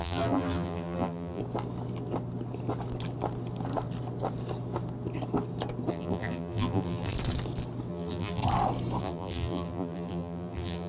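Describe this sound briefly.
Close-miked chewing of raw live small octopus.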